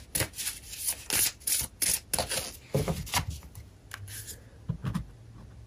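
A deck of oracle cards being shuffled in the hands: a quick run of card slaps and flicks for about three seconds, thinning to a few soft taps as a card is drawn and laid down.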